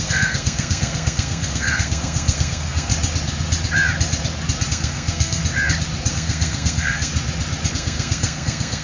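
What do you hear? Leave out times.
A small engine running steadily with a low, fast chugging throb.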